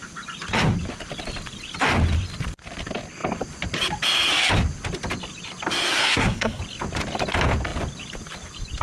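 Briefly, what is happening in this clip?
Hammer blows nailing wooden planks to a shed post.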